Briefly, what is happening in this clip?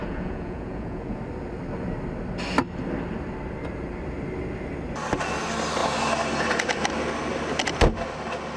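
Lorry cab noise at a crawl and standstill: the diesel engine idling.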